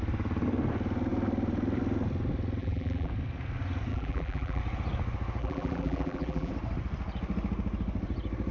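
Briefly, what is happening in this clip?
Motor vehicle engine running continuously.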